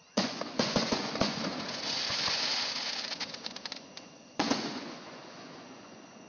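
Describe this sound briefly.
Aerial fireworks bursting overhead.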